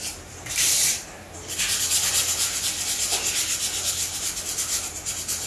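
Black Sharpie marker scribbling on paper over a cardboard underlay, colouring in a shape: a short scratch about half a second in, then quick back-and-forth strokes in a fast, even rhythm from about one and a half seconds in.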